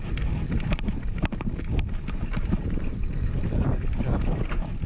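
A mountain bike being ridden down a rocky slickrock trail: a continuous low rumble of ride noise on the mounted camera, with frequent sharp clacks and rattles as the tyres and frame knock over rocks and ledges.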